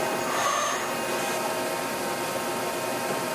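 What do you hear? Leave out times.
Milltronics RH-25 rigid-head CNC mill running under power.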